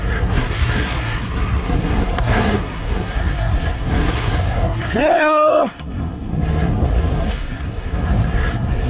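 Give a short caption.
Skis carving through deep powder snow.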